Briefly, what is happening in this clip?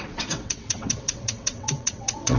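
Kitchen utensils clicking and tapping against cookware.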